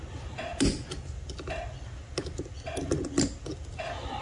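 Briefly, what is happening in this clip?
A hook pick and tension wrench working the pins of an Assa 700 high-security lock cylinder: scattered faint metallic clicks and scrapes, with three sharper clicks spread through.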